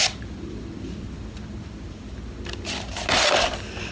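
Paper rustling in short bursts: a brief rustle at the start and a louder one about three and a half seconds in, as crumpled paper and a rolled paper tube are handled.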